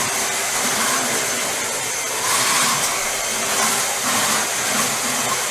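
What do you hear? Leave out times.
Bissell Featherweight bagless stick vacuum running on a hardwood floor, a steady motor whir whose level wavers as it is pushed around.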